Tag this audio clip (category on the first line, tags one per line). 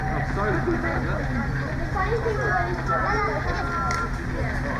Soundscapes > Nature
phenological-recording
field-recording
artistic-intervention
sound-installation
data-to-sound
alice-holt-forest
natural-soundscape
weather-data
nature
raspberry-pi
Dendrophone
soundscape
modified-soundscape